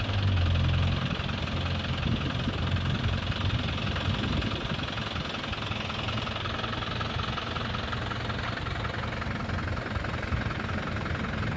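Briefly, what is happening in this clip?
Kombi van running on the road, its engine and road noise steady.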